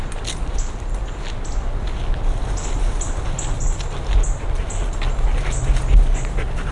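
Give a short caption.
A dog searching through brush and leaf litter: leaves and twigs rustling and crackling and footsteps, with the dog panting. A heavy low rumble of wind and handling sits on the microphone throughout.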